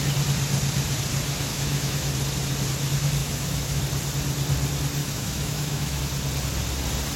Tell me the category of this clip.
Soundscapes > Nature